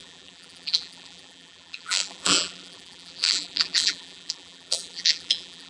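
A steel screwdriver clicking and clinking against a C-clip and the metal bearing housing of a Holset HX40 turbocharger as the inner C-clip is forced into its groove: about ten short, sharp metallic clicks at irregular intervals, the loudest about two and a half seconds in.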